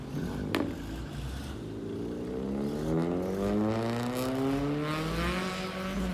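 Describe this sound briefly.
A modified Vauxhall Astra Mk5 accelerates close past on a wet road.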